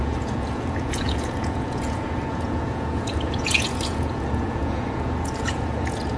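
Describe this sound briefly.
Thin brown gravy mix poured slowly from a glass measuring cup into a baking pan of raw patties: a faint trickle with a few soft drips, over a low steady hum.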